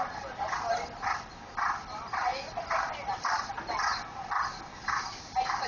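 Horse cantering on an arena surface, its strides coming in an even rhythm of about two a second, heard through a screen's speaker.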